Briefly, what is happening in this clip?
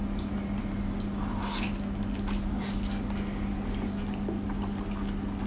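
Close-up wet eating sounds of a person biting, sucking and chewing meat off a braised lamb rib, with scattered sharp lip smacks, over a steady low hum.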